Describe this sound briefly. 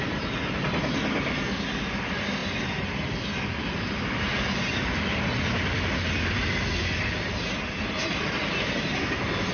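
Union Pacific double-stack intermodal train passing at high speed, its container well cars making a loud, steady rumble of steel wheels on rail.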